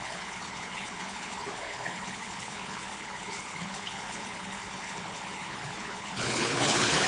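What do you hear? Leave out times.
Water running in a bathroom tub/shower.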